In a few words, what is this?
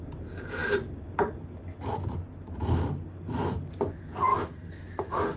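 hand plane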